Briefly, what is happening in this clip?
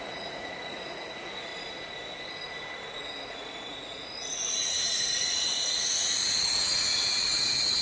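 Metro train pulling into an underground station, its running noise building steadily with a steady high whine.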